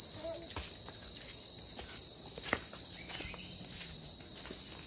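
A steady, loud, high-pitched insect drone from the surrounding forest, with a few soft footsteps on the trail.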